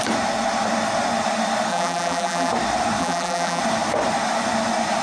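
Wooden spatula stirring chopped salad in an enamel pot, with three soft knocks against the pot, near the start, in the middle and about four seconds in, over a steady fan-like hum.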